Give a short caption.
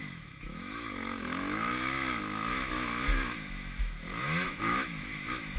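Honda CRF250R's single-cylinder four-stroke motocross engine ridden hard on a rough dirt track, its pitch rising and falling again and again as the throttle is opened and closed through the turns and bumps. Now and then there are scrapes and knocks.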